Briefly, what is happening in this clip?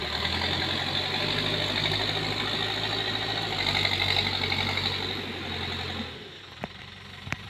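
Diesel engine of a backhoe loader running under load as its front bucket pushes dirt along the road.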